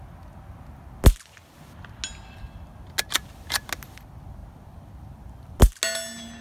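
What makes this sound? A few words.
rifle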